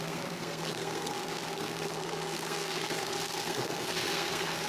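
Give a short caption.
Okonomiyaki batter and chopped green onions sizzling on a hot iron teppan griddle as more batter is poured over them, with a steady low hum underneath.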